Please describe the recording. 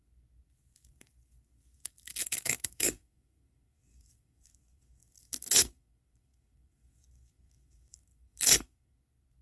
Sound effects > Objects / House appliances
CLOTHRip-Samsung Galaxy Smartphone Velcro, Golf Glove Nicholas Judy TDC
A golf glove velco rip.